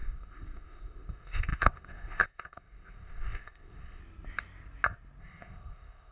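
Marching cymbals clinking and knocking as they are carried, short metal clicks without ringing, over low rumbling handling noise from the camera mounted on them.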